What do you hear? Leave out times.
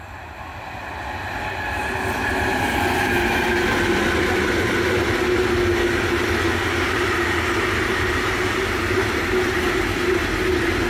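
Double-headed freight train of container and tank-container wagons passing.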